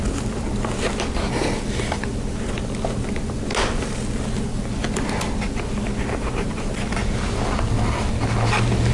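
Hands working a helmet's fabric cheek pad and liner into place: faint rustling and scratching with scattered small clicks, and one sharp click about three and a half seconds in.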